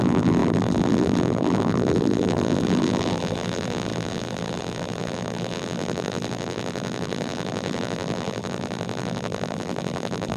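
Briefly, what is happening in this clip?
CH-47 Chinook tandem-rotor helicopter running with its rotors turning, a steady engine whine over the rotor noise.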